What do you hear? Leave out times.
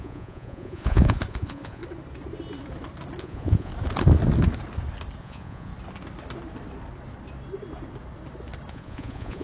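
A flock of domestic pigeons cooing in a loft, a continuous low warbling.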